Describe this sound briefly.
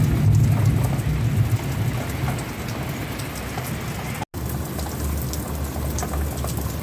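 Heavy rain pouring steadily, with thunder rumbling several times.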